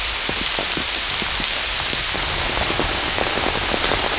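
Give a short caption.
Steady rainstorm: rain pouring down in a constant hiss.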